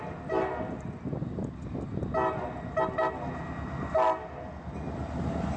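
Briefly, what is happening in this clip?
CSX diesel freight locomotive sounding its multi-chime air horn in a series of about six blasts, the first the longest, as it approaches and passes close by, over the low rumble of its engine and wheels.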